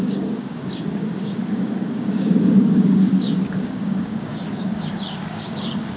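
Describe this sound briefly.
Outdoor field ambience: small birds chirping again and again over a low steady rumble, with the faint hoofbeats of a horse being ridden over grass.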